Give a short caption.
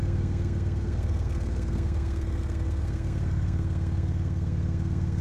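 Motorcycle engine running steadily at cruising speed while riding, heard from a bike-mounted camera, with a few brief dips in the low rumble as the throttle eases.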